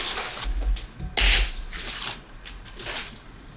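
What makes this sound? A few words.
scissors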